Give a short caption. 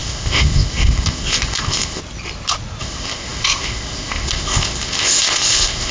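A person chewing a mouthful of raw salmon and fresh greens close to the microphone.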